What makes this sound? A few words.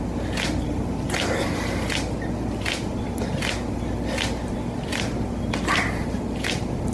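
breathing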